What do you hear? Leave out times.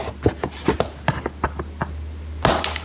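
Scissors snipping the ties that hold a plush toy's feet in its cardboard box, amid rustling and knocking of the packaging.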